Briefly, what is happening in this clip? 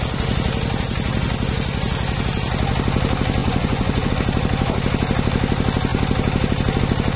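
Engine-driven circular saw bench running steadily through V-belts, its large blade ripping a wooden board lengthwise, with the engine's fast even pulse under the cutting noise.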